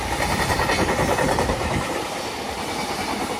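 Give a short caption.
JR Freight EF210 electric locomotive hauling a long container freight train past, a steady rumble with the rhythmic clatter of wagon wheels over rail joints.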